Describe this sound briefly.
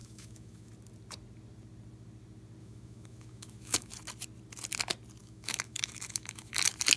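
Glossy slime being handled: a plastic bag crinkling as slime is squeezed out of it, and sticky slime pulling apart and squishing.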